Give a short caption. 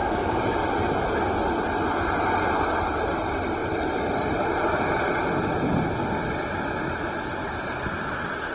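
Airbus A380-861's four Engine Alliance GP7270 turbofans running on the runway.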